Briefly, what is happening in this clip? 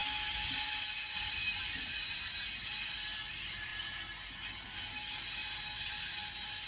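Empty freight hopper cars rolling past on curving track.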